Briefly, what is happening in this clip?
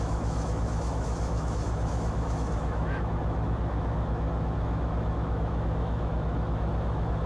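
A large engine running steadily with an even, unchanging hum.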